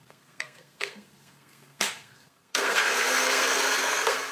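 Three sharp clicks, then a small electric blender switches on about two and a half seconds in and runs steadily for about two seconds before cutting off. It is grinding sidr (bidara) leaves with a little water into a frothy juice.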